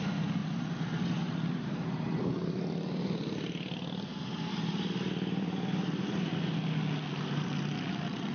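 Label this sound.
motorcycle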